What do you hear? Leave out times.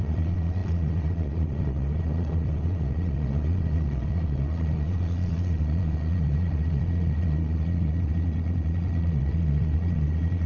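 Motorcycle engine running steadily with wind rush while riding.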